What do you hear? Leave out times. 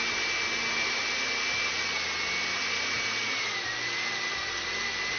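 Countertop electric blender running at full speed, blending strawberries and banana chunks into a smoothie.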